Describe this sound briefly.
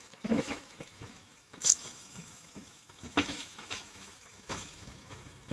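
Banana fritters deep-frying in hot oil: soft, uneven sizzling and crackling.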